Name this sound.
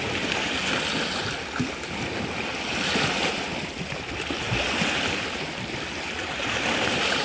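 lake waves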